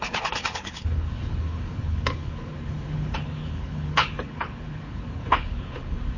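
Socket ratchet wrench clicking rapidly, about ten clicks a second, as a 15 mm crash-bar bolt is backed out; the clicking stops about half a second in. Then a few separate sharp metallic clinks and taps as the steel mounting bracket and bolt are handled.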